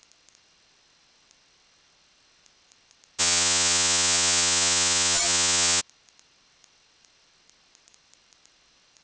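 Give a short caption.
Mosquito ringtone: a single very high-pitched pure tone, held steady without a break.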